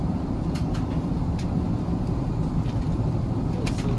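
Steady low roar inside the cabin of an Airbus A380-861 in flight, from its Engine Alliance GP7200 turbofans and the airflow, with a few light clicks.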